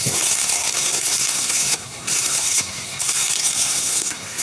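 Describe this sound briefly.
Stick (arc) welding on a steel truck-chassis beam: the arc crackles and hisses in spells, breaking off briefly a few times between runs.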